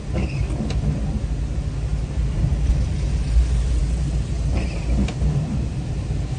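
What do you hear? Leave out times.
Inside a car in slow rainy traffic: a steady low engine and road rumble.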